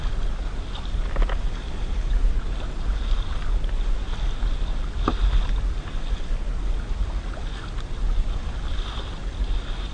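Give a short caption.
Kayak paddle strokes.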